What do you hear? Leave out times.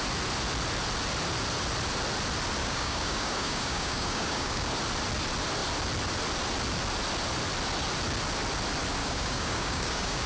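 Steady, loud rush of airflow and turbine noise heard from on board a turbine-powered RC jet in flight, with a constant high hiss and no change in level.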